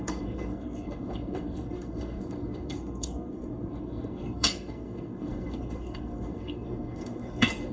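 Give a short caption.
Stainless spoon and fork clinking and scraping against a metal plate while eating, with three sharper, louder clinks.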